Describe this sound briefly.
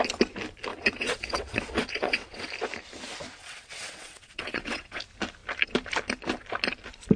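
Close-miked wet chewing and mouth smacks of rosé tteokbokki, soft rice cakes and wide glass noodles in a creamy sauce.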